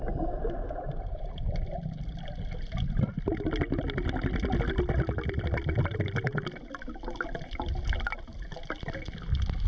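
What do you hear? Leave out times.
Muffled rushing and gurgling of water around an underwater camera as a spearfisher swims along the reef, with a few sharp clicks scattered through it.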